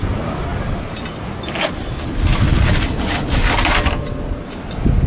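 Low, gusty rumble of wind on the microphone, with indistinct voices of people talking in the background, loudest about halfway through.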